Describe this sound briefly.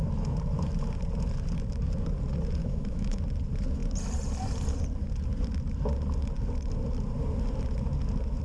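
Cyclocross bike being ridden over rough off-road ground: a steady, loud low rumble of tyres and wind on the microphone, with frequent small rattles and knocks from the bike.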